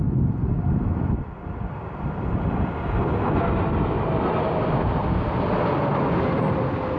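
Boeing 777-300ER's GE90 jet engines on landing approach, with a whine that falls slowly in pitch from about halfway through as the airliner passes. Heavy gusting wind buffets the microphone with a low rumble that rises and dips.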